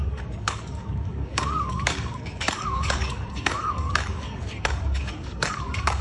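A rapid speedball rally: paddles strike the ball tethered to the pole in quick succession, sharp hits about two to three a second. Short wavering squeaks sound between some of the hits.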